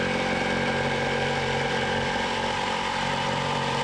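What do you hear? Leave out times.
Electric jigsaw cutting a curve through a wide softwood board, its motor running steadily.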